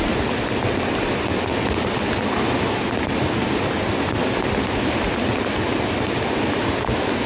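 Water making a steady hiss, with scattered sharp ticks and taps through it; the three loudest come about three, four and six and a half seconds in.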